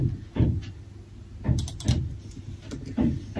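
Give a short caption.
Typing on a laptop keyboard, faint: soft thuds of heavier keystrokes, mostly in pairs.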